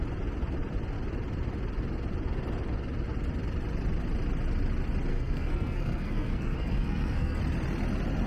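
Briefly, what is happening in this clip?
Steady city street noise of vehicle engines running, low and rumbling.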